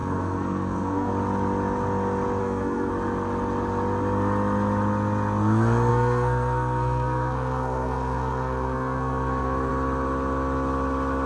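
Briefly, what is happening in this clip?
A 2002 Johnson 50 hp two-stroke outboard running under way at speed, over the rush of its wake.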